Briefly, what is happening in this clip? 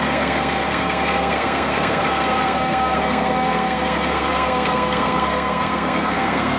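Long 510 tractor engine running steadily under load while it drags a box blade through gravel, heard close up at the blade and hitch.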